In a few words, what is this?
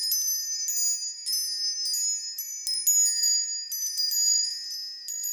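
chimes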